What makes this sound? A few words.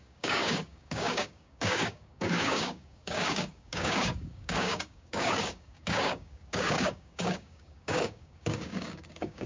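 shovel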